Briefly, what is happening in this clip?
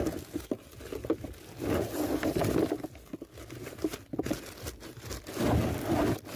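Plastic bags rustling and seed mud clams clattering against one another as they are shaken and tipped out of the bags into a tub, in repeated uneven bursts.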